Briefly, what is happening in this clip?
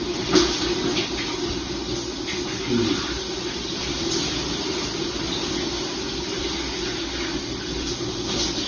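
Shower running behind a glass door: a steady rush of falling water, with a few brief louder splashes.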